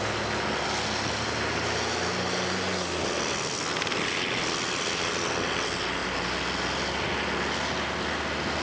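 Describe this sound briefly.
Tracked CVR(T) Spartan armoured vehicle's engine idling steadily.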